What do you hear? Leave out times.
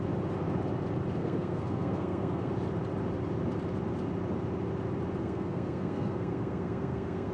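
Steady running noise inside a KiHa 261 series diesel railcar at speed: the drone of its diesel engine with a steady hum, over the rumble of wheels on rail.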